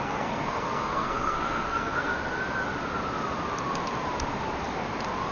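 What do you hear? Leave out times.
Emergency vehicle siren in a slow wail.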